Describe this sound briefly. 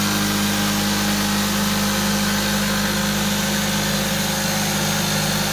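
Corded jigsaw cutting through a door panel, its motor and blade running without a break.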